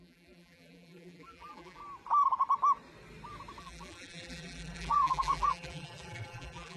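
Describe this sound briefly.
Local Indonesian zebra dove (perkutut) calling.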